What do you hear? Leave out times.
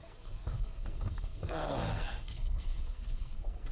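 Wind buffeting the microphone and water slapping against a small boat's hull.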